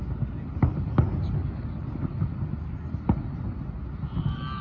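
Distant aerial fireworks shells bursting, heard as five sharp bangs at uneven intervals over a steady low rumble.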